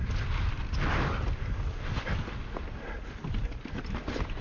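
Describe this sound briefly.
Wind buffeting the microphone of a camera on a fast mountain-bike descent, with tyres rolling over dirt and rock and the bike knocking and rattling over bumps.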